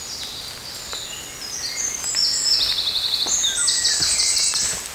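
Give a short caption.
Songbirds singing in woodland.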